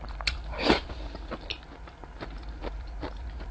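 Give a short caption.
Close-miked chewing and biting of rice and stir-fried food: a dense, irregular run of small wet clicks and smacks.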